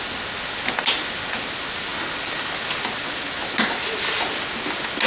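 A handful of sharp metallic clicks and taps, spread out, from a steel circlip and hand tools being worked onto a dirt bike's countershaft against the front sprocket; the loudest click comes near the end.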